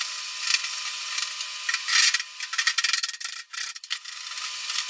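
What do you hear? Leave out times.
Metalworking on the steel outer skin of a 1963 Chevrolet C10 door: a long sanding block rasps steadily across the panel, broken by frequent sharp taps of a body hammer on a dolly. The work is smoothing out the waves left in a newly welded bottom patch panel.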